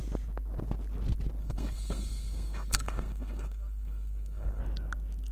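Computer keyboard being typed on: a run of irregular light key clicks, with a sharper click about three seconds in, over a steady low electrical hum.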